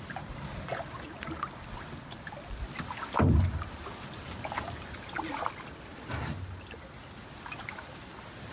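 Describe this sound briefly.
Canoe being paddled over still water: faint drips and light splashes from the paddle.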